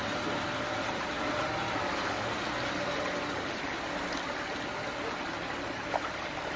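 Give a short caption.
Outboard motor of a small cabin cruiser running just ahead, its propeller churning the water, over a steady rush of water and wind.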